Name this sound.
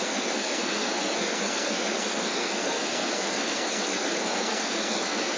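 stream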